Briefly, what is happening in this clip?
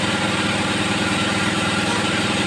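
Sawmill band saw machinery running steadily between cuts, an even mechanical hum with no cutting yet.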